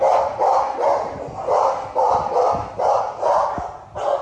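XL American Bully dog barking steadily, about two barks a second, with a short pause near the end.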